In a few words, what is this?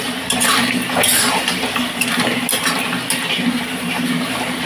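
stirring pan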